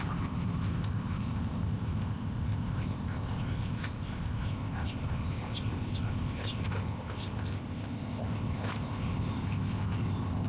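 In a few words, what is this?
dog footsteps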